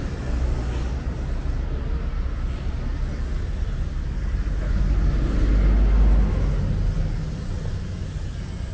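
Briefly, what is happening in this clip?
Road traffic: motor vehicles running.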